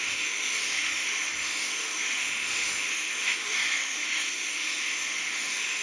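Sandblast gun in a blast cabinet, a steady loud hiss of compressed air and grit blasting rust off a rusty iron camping-stove burner basket.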